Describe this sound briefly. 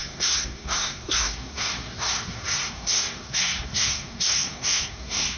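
Dixiana, a Shay geared steam locomotive, chuffing as it works along.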